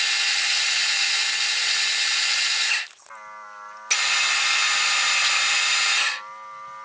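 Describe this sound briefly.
Small metal lathe running steadily with a gear whine while turning a brass part.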